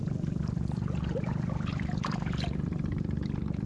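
Small boat motor running steadily with a low hum, with water trickling and a couple of light splashes about halfway through.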